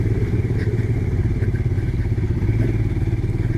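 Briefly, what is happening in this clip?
Motorcycle engine running steadily while the bike is ridden over a rough dirt track.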